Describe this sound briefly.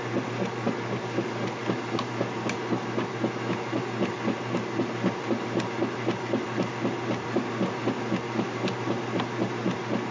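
Vintage KitchenAid direct-drive top-load washer agitating a load of clothes in soapy water.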